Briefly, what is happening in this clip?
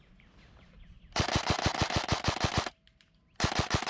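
Airsoft electric gun firing two full-auto bursts of rapid shots.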